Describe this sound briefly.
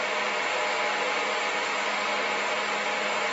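Gas burner flame hissing steadily under a metal tin of rosin flux, heating it to melt the rosin.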